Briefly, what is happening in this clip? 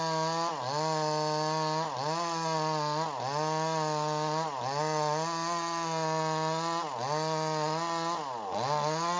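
Two-stroke chainsaw ripping lengthwise through a rambutan log at high revs.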